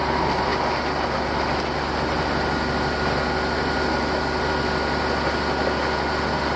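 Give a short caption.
Diesel engines of a concrete boom pump truck and a ready-mix mixer truck running steadily during a concrete pour: a constant engine noise with a few steady whining tones over it.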